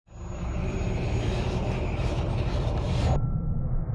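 Steady low rumbling noise from the closing logo sequence's soundtrack. It begins after a brief silence and turns duller about three and a half seconds in, when a thin steady tone comes in.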